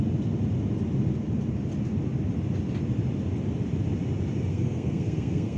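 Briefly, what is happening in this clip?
Steady roar of a jet airliner's engines and airflow as heard inside the passenger cabin in flight, deep and even, with a few faint clicks.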